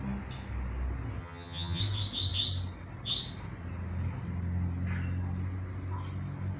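Caged papa-capim (Sporophila seedeater) giving a quick run of short, high chirps about one and a half seconds in, lasting around a second and a half, over a low steady hum.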